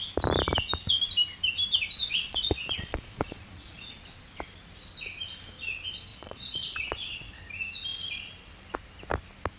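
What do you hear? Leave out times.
Small songbirds chirping and twittering steadily in the background, over a low outdoor hum. A few sharp clicks and rustles stand out.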